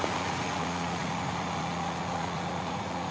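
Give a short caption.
International 4400 bucket truck's diesel engine running steadily while its hydraulics work the aerial boom.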